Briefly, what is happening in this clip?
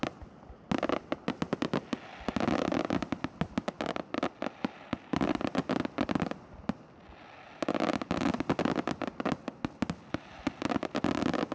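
Fireworks display.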